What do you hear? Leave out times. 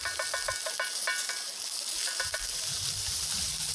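Beef steak sizzling steadily in hot butter in a cast-iron skillet over a wood fire.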